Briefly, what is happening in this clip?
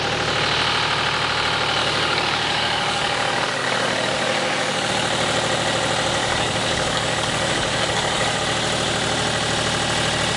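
Engine of a compact ride-on pipe-pulling plow idling steadily.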